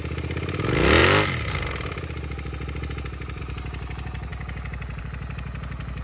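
Suzuki SV400's V-twin engine with an aftermarket muffler, revved once about a second in, the pitch rising and falling back, then idling steadily.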